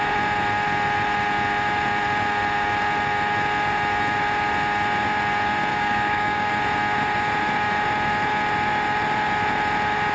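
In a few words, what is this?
motorcycle engine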